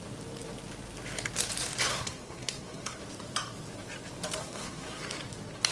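Metal tongs clicking and tapping irregularly as grilled eggplant slices are lifted off the baking-paper-lined contact grill and set down on a glass plate, over a faint sizzle from the hot grill.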